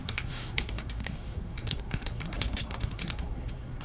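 Typing on a computer keyboard: a run of quick, irregular key clicks as a name is entered.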